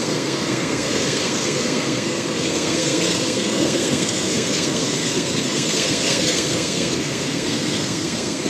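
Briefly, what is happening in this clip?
UH-60 Black Hawk helicopter running on the ground with its main rotor turning: the steady noise of its twin turboshaft engines and rotor, with a thin steady whine.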